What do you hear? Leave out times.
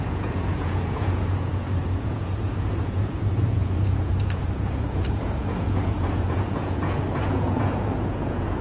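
Steady street traffic with the low engine hum of passing vehicles.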